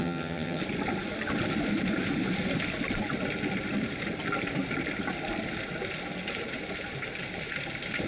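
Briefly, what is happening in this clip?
A scuba diver's regulator breathing, heard underwater.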